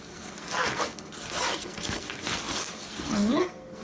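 Backpack zipper being pulled in several quick strokes, each a short scratchy zip. A short spoken "yeah" comes near the end.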